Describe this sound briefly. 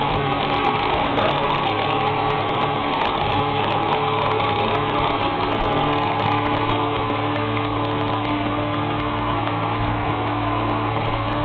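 Tow boat's engine running at a steady speed, a constant drone, over a rush of water and wind.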